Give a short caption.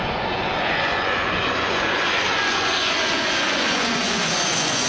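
Airbus A318 airliner on final approach, its jet engines growing steadily louder as it closes in and passes low overhead, with a thin high whine over the rush.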